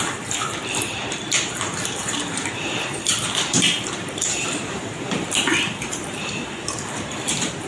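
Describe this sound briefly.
Wet eating sounds: fingers squelching parotta soaked in chicken shorva on a steel plate, with chewing, heard as scattered sharp clicks and squishes over a steady hiss.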